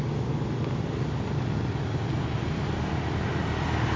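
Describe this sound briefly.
Roadside traffic: a steady low rumble of motorcycles and scooters, with several passing close by one after another.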